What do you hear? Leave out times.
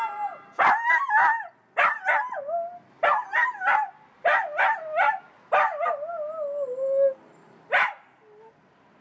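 Small dog howling and yipping: wavering howls broken by sharp yips.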